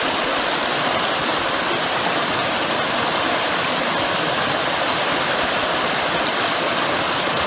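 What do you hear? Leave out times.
Rocky upland beck running over boulders in small cascades: a steady rush of water.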